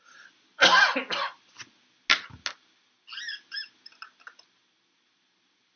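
A man coughing: one loud, rough cough about half a second in, then two short, sharp coughs. A few quieter, higher-pitched short sounds follow.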